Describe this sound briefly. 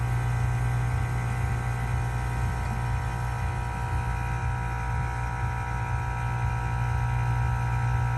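2013 Tesla Model S air-suspension compressor charging the system, a steady pump hum. It runs over and over because air keeps escaping from a T-connector in the front air line, which the owner takes to have worked loose from vibration.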